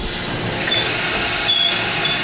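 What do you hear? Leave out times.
Water spray from a hand-held spray gun hitting an exposed screen-printing screen in a washout booth, washing out the emulsion stencil.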